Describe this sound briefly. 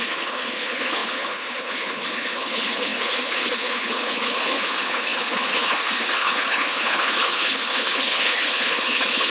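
Eurocopter EC135 air-ambulance helicopter's turbine engines running on the ground: a steady, loud engine and rotor noise.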